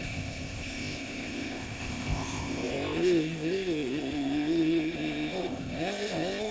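Simson two-stroke moped engine of a racing pitbike, heard onboard, revving hard under race load on a dirt track. The engine note holds high, sags about half a second in, swings quickly up and down from about two and a half to four and a half seconds in as the throttle works over the rough ground, then climbs and holds high again near the end.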